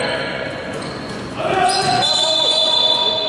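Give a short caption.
Indoor basketball in a large echoing gym: the ball bouncing on the hardwood floor, many short high sneaker squeaks, and players shouting.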